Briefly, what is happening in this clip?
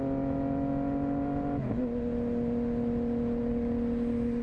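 Motorcycle engine pulling through a gear, its note rising steadily.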